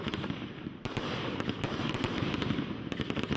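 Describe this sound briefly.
Rubro Event Cake no.5 fireworks cake firing a continuous barrage.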